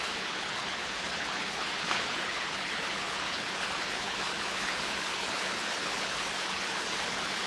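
Steady rain falling, an even hiss of drops, with a faint low hum underneath and one small tap about two seconds in.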